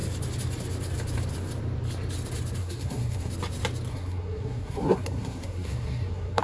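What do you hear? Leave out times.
Scattered small clicks, taps and scrapes of hand work on engine parts, over a steady low hum.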